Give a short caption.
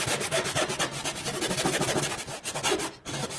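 Hand-tool work on pine wood.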